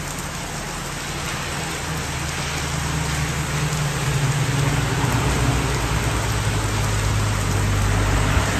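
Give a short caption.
Steady rain pouring down on leaves and a corrugated metal roof, an even hiss of countless drops.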